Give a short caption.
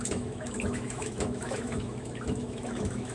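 Maytag wringer washer agitating a load of clothes in soapy water: rhythmic sloshing and swishing over a steady low hum.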